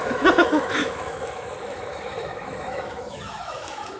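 Handheld propane torch burning with a steady hiss. A short voice sound comes about half a second in, and a falling tone near the end.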